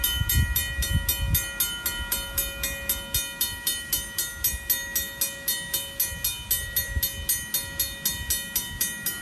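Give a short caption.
Railroad grade-crossing mechanical bell ringing with steady, evenly repeated strokes.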